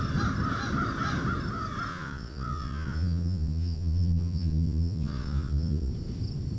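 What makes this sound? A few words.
bird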